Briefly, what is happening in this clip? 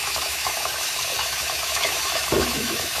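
Bathroom sink faucet running a steady stream of water into a stoppered basin.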